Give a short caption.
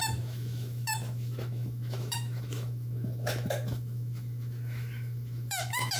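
Squeaker in a plush moose dog toy squeaking as a poodle puppy chomps on it.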